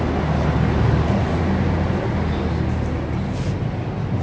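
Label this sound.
traffic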